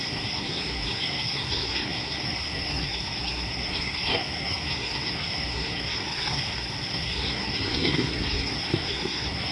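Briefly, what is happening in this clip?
A steady high drone of insects.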